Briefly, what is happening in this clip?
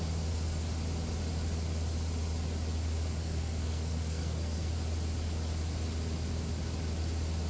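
Cessna A152 Aerobat's four-cylinder Lycoming O-235 engine and propeller running at a steady power setting in flight, a constant low drone heard from inside the cockpit.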